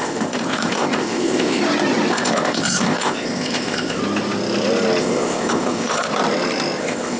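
Ice clinking and rattling inside a steel tumbler capped over a glass, shaken hard by hand to mix kulukki sarbath, in quick irregular clicks.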